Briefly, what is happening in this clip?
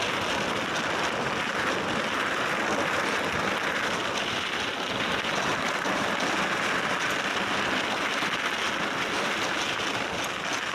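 Mountain bike rolling down a dry dirt single-track: a steady, crackly rush of tyres on dirt, dotted with small ticks and rattles from the bike.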